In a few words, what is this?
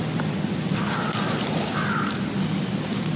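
cat rustling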